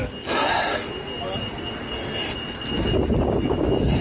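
Town-centre street ambience: a short breath-like rush about half a second in, a faint steady high tone, and a louder low rumble building near the end.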